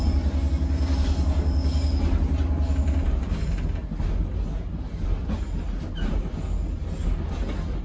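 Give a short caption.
Inside a British Rail Pacer railbus on the move: the underfloor diesel engine drones with a heavy low rumble, and short high squeals come from the wheels now and then.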